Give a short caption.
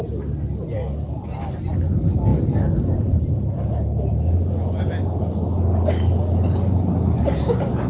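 Outdoor baseball-field sound.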